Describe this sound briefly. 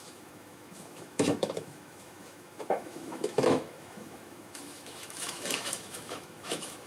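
Handling sounds of papercraft on a craft mat: paper and card cut-outs rustling, with light taps as pieces are set down.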